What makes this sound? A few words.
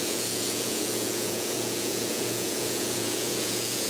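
spray gun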